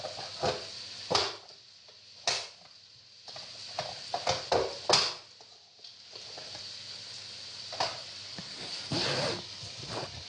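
Plastic push-down vegetable dicer chopping carrot sticks into cubes: the lid is pressed down through the grid blades with a series of sharp knocks and crunches, several in quick succession about four and a half seconds in. A steady sizzle of meat and onion frying in a kazan runs underneath.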